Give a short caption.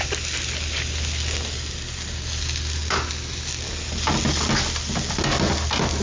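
Beef tenderloin medallions searing in a hot stainless-steel skillet.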